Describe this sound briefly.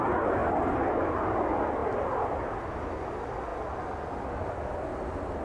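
Twin turbofan engines of a Yak-130 jet trainer: a low steady running during the taxi.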